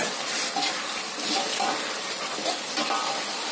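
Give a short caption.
Chicken in sweet soy sauce sizzling in an aluminium wok as the sauce cooks down and thickens, with sharp metallic clanks of the aluminium lid being lifted off and handled.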